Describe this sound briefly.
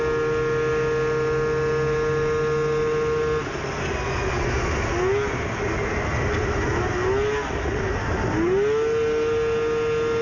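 Polaris two-stroke race snowmobile engine running flat out at a steady high pitch, with the note dropping and climbing back several times as the throttle is eased and reapplied for the corners of the oval.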